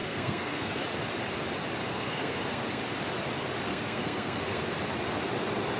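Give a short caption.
Waterfall close by: a steady rush of falling water pouring into a pool.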